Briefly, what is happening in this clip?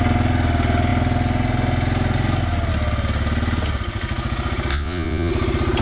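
Suzuki KingQuad 400 ASi ATV's single-cylinder engine running as the quad is driven pushing a front-mounted snow plow blade.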